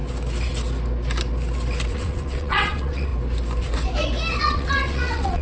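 A child's voice faintly in the background, a short call about two and a half seconds in and a longer, falling one near the end, over a low steady hum. Paper banknotes rustle and tick lightly as they are handled.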